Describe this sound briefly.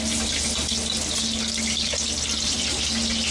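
An egg frying in hot oil in a black pan, sizzling and crackling, with a spoon basting the oil over it.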